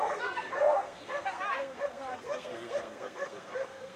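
A beagle barking and yipping over and over, short high calls a few times a second, loudest in the first second.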